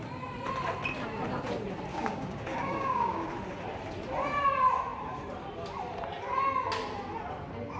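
Crowd chatter with children's voices, three louder high-pitched children's calls standing out, the middle one loudest.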